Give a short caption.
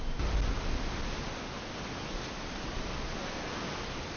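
Hurricane-force wind and heavy rain as a loud, steady rushing noise, with the wind buffeting the microphone in deep low rumbles.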